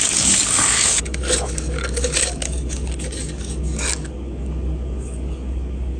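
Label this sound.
water tap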